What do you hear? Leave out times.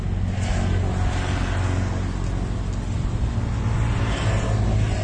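Road traffic going by: a steady low hum with a few swells as vehicles pass.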